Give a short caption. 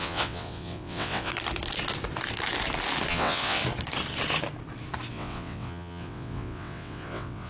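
Clear plastic sleeve crinkling and rustling in quick, uneven crackles as a spiral-bound desk calendar is handled and slid out of it.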